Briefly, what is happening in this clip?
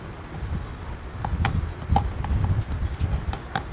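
Screwdriver driving screws into a hair dryer's plastic housing.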